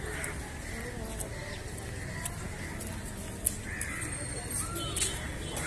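Crows cawing several times over a low murmur of distant voices, with one sharp click about three seconds in.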